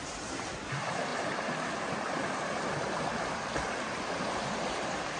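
Shallow creek rushing over small rapids, a steady rush of water that gets louder about half a second in.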